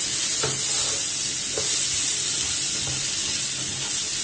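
Sliced bell peppers, carrots, zucchini and garlic sizzling steadily in a nonstick frying pan while a wooden slotted spatula stirs them, with a few soft knocks and scrapes of the spatula against the pan.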